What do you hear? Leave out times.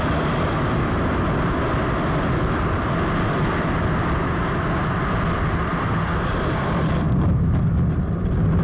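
Loud, steady freefall wind rushing over a skydiver's camera microphone.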